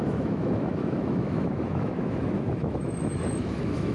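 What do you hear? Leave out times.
Steady rush of wind buffeting the microphone over a motor scooter's engine running at road speed, recorded from the rider's seat.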